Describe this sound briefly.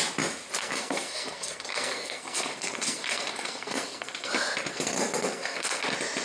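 Plastic sheeting crinkling and crackling as it is handled and pushed aside, in irregular rustles and sharp crackles.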